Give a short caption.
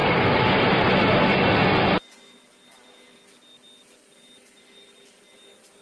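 Kraft paper slitter-rewinder running loudly and steadily as it cuts and winds paper.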